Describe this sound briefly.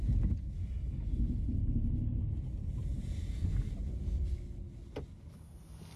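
Car engine running, heard from inside the cabin.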